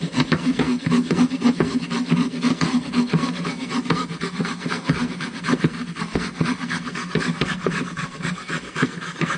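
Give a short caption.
Hand fretsaw cutting through a wooden board with quick, even up-and-down strokes, the blade rasping on each stroke.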